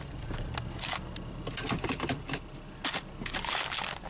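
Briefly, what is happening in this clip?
Car engine idling low, heard from inside the cabin as the car creeps forward slowly, with scattered light clicks and knocks.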